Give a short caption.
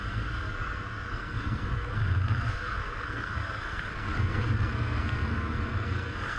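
Wind rushing over a helmet-mounted camera's microphone during a descent under an open parachute.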